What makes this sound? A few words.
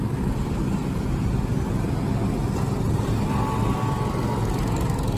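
go-kart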